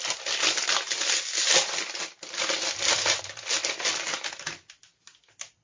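Crinkly plastic wrapper of a Brita Maxtra filter cartridge being opened and pulled off by hand. The crackling lasts about five seconds with a short break near the middle, then a few faint crackles near the end.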